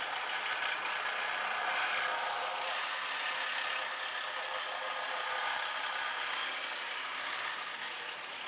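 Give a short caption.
Reciprocating saw running steadily, its blade cutting through the sheet steel of a car's front-end structure until it cuts through.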